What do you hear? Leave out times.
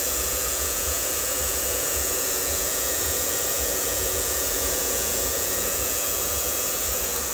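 Handheld hair dryer blowing steadily.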